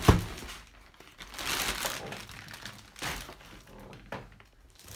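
Clear plastic bag crinkling as it is pulled off a benchtop oscilloscope, in several bursts of rustling, with a sharp knock just after the start.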